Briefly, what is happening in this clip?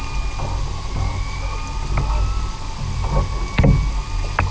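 Small fishing boat at sea: a steady low rumble of wind and water around the hull, with scattered sharp knocks.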